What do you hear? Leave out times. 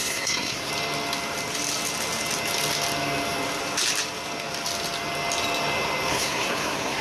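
Upright vacuum cleaner running over carpet with a steady motor whine, crackling and clicking as it sucks up scattered debris.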